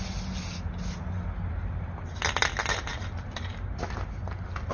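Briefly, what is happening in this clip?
Rust-Oleum aerosol spray-paint can spraying in a long hiss with many brief breaks as it is worked over the hood.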